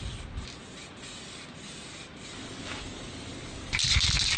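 Aerosol spray paint can spraying: a faint background for most of the time, then a loud hiss lasting about a second and a half near the end.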